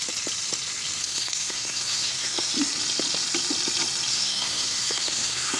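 Thick ribeye steak sizzling steadily in hot oil in a frying pan, with a few small pops.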